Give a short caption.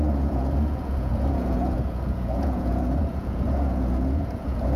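Off-road vehicle engine revving up and down again and again over a heavy low rumble.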